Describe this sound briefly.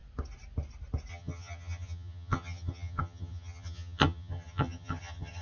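Pencil writing on lined paper: faint scratching strokes and small taps in a quick, uneven run.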